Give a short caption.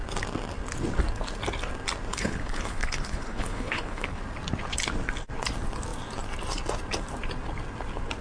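Close-miked mouth sounds of eating sweet-and-sour pork ribs with rice: biting and chewing, with irregular sharp clicks and smacks.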